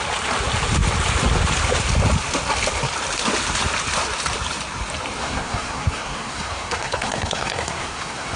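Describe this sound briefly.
Mastiffs wading and splashing through a shallow stream, water sloshing around their legs.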